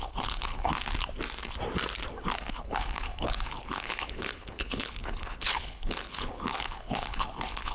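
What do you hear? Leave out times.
Raw basmati rice grains being chewed: a dense, continuous crunching of sharp cracks and crackles.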